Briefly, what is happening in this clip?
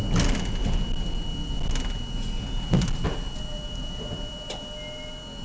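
R42 subway car riding the rails, heard from inside.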